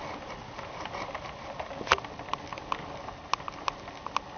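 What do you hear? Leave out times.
HO scale model train running on the track, with a Southern SW9 switcher model pulling boxcars: a steady motor hum and wheel rattle with irregular sharp clicks from wheels and couplers.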